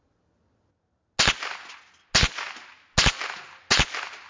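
Ruger 10/22 semi-automatic rifle firing .22 LR rounds: five shots, the first about a second in, then roughly one every three-quarters of a second, each trailing off in an echo.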